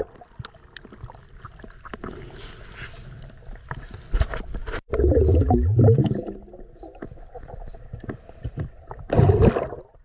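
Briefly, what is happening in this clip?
Water gurgling and sloshing, heard through a camera held underwater.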